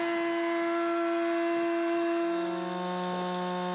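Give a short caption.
Kubota tractor engine running in sped-up footage, heard as a steady high-pitched whine.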